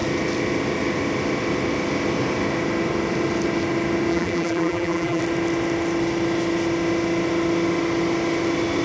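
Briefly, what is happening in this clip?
Steady machine hum with a strong steady tone and overtones.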